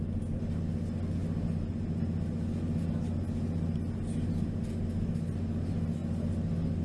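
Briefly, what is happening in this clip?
Steady running noise inside a Taiwan Railway DR2900/3000-series diesel railcar at speed: a constant low diesel engine drone over the rumble of wheels on track.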